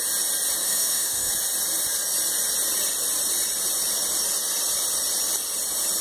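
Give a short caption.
Steady airy hiss of blowing air.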